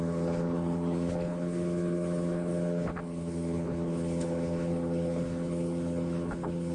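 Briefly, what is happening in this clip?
Motorboat engine running steadily at speed.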